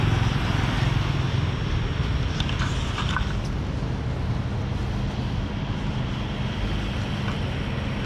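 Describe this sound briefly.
Steady outdoor ambience of road traffic: a continuous low rumble with a faint hiss above it.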